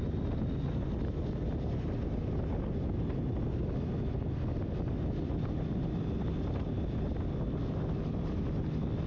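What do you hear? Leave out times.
Motorcycle engine running steadily at road speed, mixed with wind rushing over the microphone.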